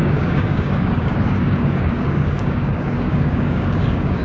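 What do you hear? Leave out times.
Steady low drone of boat engines with wind and water-rush noise, as a high-speed catamaran ferry runs past.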